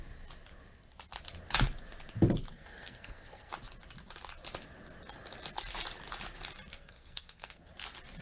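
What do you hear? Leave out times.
Foil wrapper of a Panini Prizm football card pack crinkling and crackling faintly as gloved hands tear it open.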